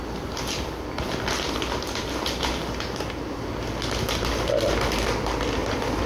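Clear plastic zip-lock bags holding surfboard fins crinkling and rustling as they are handled, in a string of short crackles, the loudest about four and a half seconds in.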